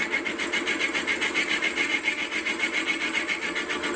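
Slitting saw on a Sieg X2.7L mill cutting a screwdriver slot into the head of a cold-rolled mild steel screw: a steady metal-cutting sound over the running mill motor, pulsing fast and evenly several times a second.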